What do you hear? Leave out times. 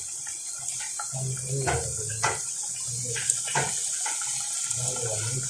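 Veg phaley deep-frying in hot oil in an aluminium kadai: a steady sizzle, with a few clicks of a wooden spatula against the pan.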